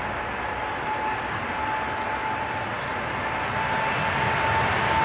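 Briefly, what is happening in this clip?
Boeing 787's jet engines whining at low power as the airliner taxis onto the runway, a steady high tone over a rushing noise that grows gradually louder.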